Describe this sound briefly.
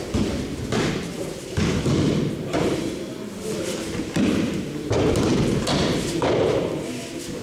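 Aikido breakfalls: bodies and hands hitting tatami mats in about a dozen irregular thuds from several pairs practising at once, each one echoing in a large hall.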